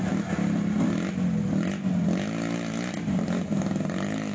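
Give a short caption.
Enduro dirt bike engines running at low speed, the engine note rising and falling as the throttle is worked over rocks in a shallow stream.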